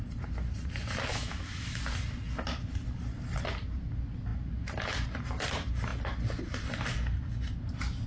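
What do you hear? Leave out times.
Plastic snack pouch crinkling and rustling faintly in short, scattered crackles as a dog noses and nudges it, trying to get at the treat inside.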